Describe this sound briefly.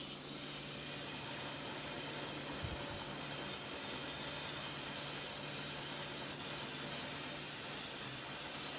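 Airbrush spraying paint.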